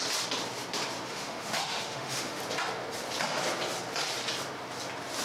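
Large cardboard shipping box being worked open by hand: scraping and rustling cardboard with several sharp clicks and knocks as its staples are worked loose.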